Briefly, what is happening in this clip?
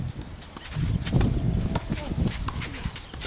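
Tennis balls struck by racquets during a doubles rally: sharp pops spread through the point.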